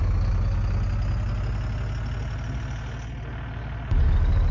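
Off-road Jeep engines running as they drive through mud, a steady low rumble that steps up abruptly louder about four seconds in.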